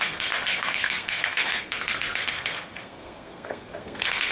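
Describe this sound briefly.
Aerosol can of Plasti Dip being shaken hard, its mixing ball rattling quickly inside to mix the coating. Two long bouts of shaking.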